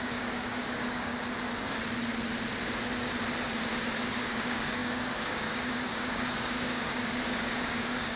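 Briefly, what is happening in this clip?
DJI F450 quadcopter's brushless motors and propellers buzzing steadily in flight, heard close up from its onboard camera, with a rushing hiss over the buzz; the pitch shifts slightly as the throttle changes.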